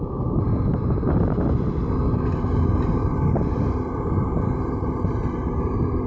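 LiuGong crawler excavator's diesel engine working under load as the machine swings and dumps a bucketful of earth, with soil pouring into the dump truck's bed.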